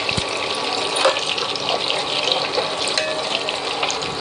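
Hot oil sizzling and crackling around slabs of paneer shallow-frying in a steel pan. A couple of sharp clicks from a metal spatula against the pan, about a second in and again after three seconds.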